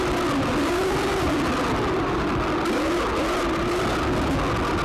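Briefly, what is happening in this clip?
Motor of a 1:10 scale RC buggy, picked up by its onboard camera, running hard while driving. Its pitch rises and falls over and over as the throttle is opened and closed through the turns.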